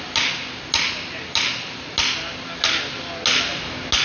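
Hand-tool blows struck at the base of a pine tree being felled: six sharp, evenly paced strikes, about one and a half a second, each with a brief ringing tail.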